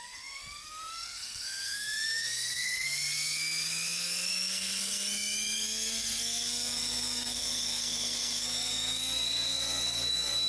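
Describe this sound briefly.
Compass 7HV electric RC helicopter spooling up.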